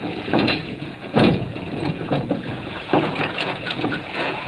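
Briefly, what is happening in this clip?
Water sloshing against a Prindle 16 catamaran's hull, with several knocks and thumps carried through the hull as the crew handle the boat and climb aboard.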